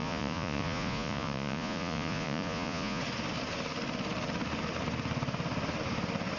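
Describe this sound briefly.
UH-60 Black Hawk helicopter running on the ground, its twin turboshaft engines and rotors turning at a steady pitch.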